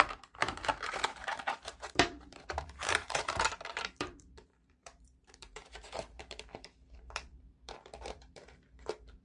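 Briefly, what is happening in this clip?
Packaging of a new microphone being opened by hand: plastic and paper crinkling and tearing, with clicks and taps of handling.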